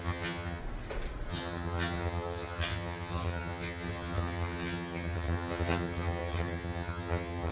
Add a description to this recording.
inside the Bookstore, Stairwell, Sony PCM D50 + Soundman OKM II